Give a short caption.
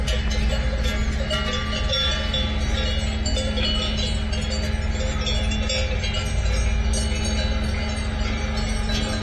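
Cowbells on a grazing herd of cows, clanking and ringing irregularly, many bells at different pitches, over a steady low rumble.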